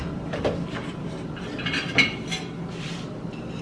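Kitchen handling sounds while a teaspoon of baking powder is measured out: a sharp knock right at the start, then light clicks and a few clinks of a metal measuring spoon against the tub and the glass mixing bowl.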